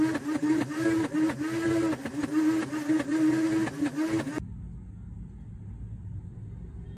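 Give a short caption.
Countertop blender running under load, blending an icy cappuccino frappe mixture with a tamper pushed down into it. The motor pitch dips and recovers over and over, with rattling from the slush.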